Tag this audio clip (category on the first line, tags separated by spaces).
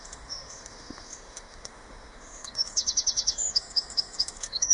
Soundscapes > Nature
phenological-recording soundscape